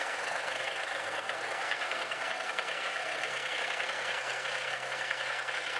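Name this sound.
tractor engine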